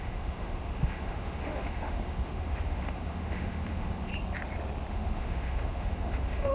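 Outdoor garden ambience: a steady low rumble of wind on the microphone, with faint short animal calls now and then and one clearer call near the end.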